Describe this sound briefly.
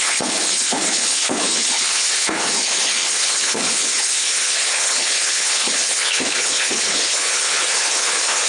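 Bottle feeder machine running with a hopper load of plastic bottles: a dense, continuous rattle and hiss of bottles tumbling against each other and the stainless-steel hopper, with regular knocks at a steady beat.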